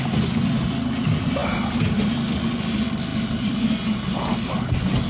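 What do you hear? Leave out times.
Outboard boat motor running steadily with a low, even hum, with a few short knocks on top.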